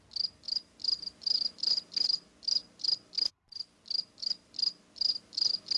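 Cricket chirping: short, high-pitched chirps repeating evenly about three times a second. The chirping breaks off briefly about three and a half seconds in, resumes, and cuts off abruptly near the end.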